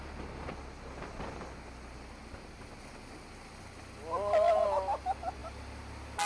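Steady low running noise of a moving road vehicle. Near the end a horn gives three short, evenly spaced beeps. About midway comes a brief wavering voice-like sound.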